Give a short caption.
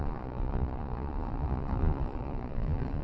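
Passenger train running along the line, heard from inside the carriage: a steady low rumble of wheels on the rails. A few abrupt changes in tone, where short clips are joined.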